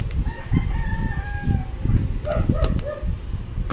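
A rooster crowing once: one long call that starts about half a second in and trails off lower before the two-second mark. A few sharp clicks come from small phone parts being handled.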